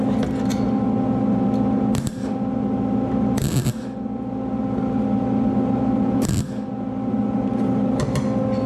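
MIG welder laying short tack welds on a sheet-steel seat pan: three brief arc crackles about two, three and a half and six and a half seconds in. A steady machine hum runs underneath.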